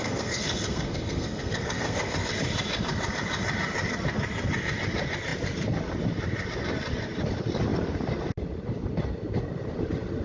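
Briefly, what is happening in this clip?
Passenger train running: steady running noise with many small clicks.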